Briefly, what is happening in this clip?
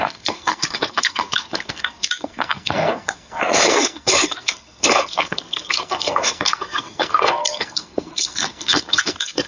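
Close-miked eating: wet slurping and chewing of spicy sour soup with pickled cabbage and noodles, with small clinks of wooden chopsticks against a ceramic bowl.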